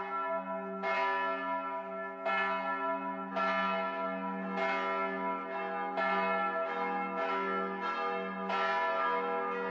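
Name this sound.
church bell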